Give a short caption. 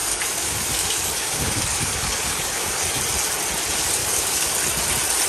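Heavy, steady rain, with water pouring off the edge of a porch roof and splashing onto the lawn.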